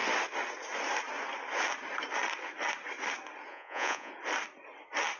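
Crunching of a big bite of refrozen, reshaped ice coated in matcha powder being bitten and chewed close to the microphone: a crackly bite at the start, then sharp crunches about twice a second.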